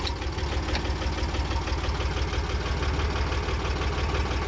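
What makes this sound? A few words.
tractor engine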